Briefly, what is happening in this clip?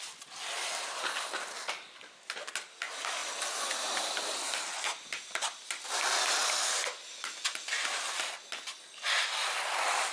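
Tile-setting work on a concrete floor: stretches of scraping as a steel trowel spreads and combs thin-set mortar, broken up by many small clicks and knocks as pebble mosaic sheets are laid and pressed into the mortar.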